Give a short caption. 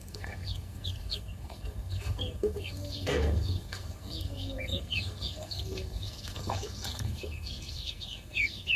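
A flock of ducklings peeping softly and continuously while they feed, with scattered light clicks and taps.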